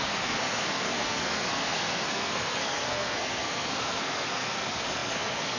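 Steady, even hiss of rain falling during a tornado-producing thunderstorm.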